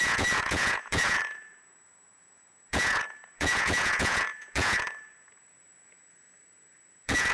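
Paintball gun firing, picked up by a camera mounted on the gun itself: loud, sharp shots with a metallic ring. About four shots come in quick succession, then after a pause about four more, then a single shot near the end.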